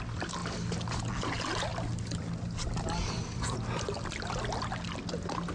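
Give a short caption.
A paddle stroking, splashing and dripping in shallow water as an inflatable stand-up paddleboard is brought in against a rocky shore, with a few short knocks and splashes. A steady low hum runs underneath.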